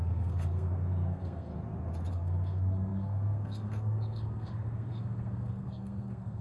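A low steady rumble, with faint short bird chirps and a few light ticks scattered over it.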